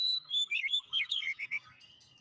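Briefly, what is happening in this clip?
Oriental magpie-robin singing loudly.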